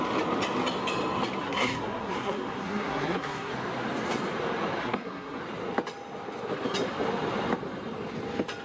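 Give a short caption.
A train running past close by, its wheels clattering rhythmically over the rail joints with a steady rumble throughout.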